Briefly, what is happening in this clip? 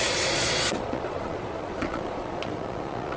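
Handling noise from a phone being repositioned.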